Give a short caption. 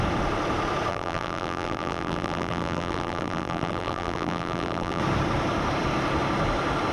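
Semi truck's diesel engine running steadily.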